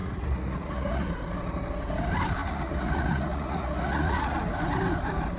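Kitchen blender running on orange juice, its motor labouring with a pitch that wavers up and down over a steady low hum as it churns the thick mix of oranges and water.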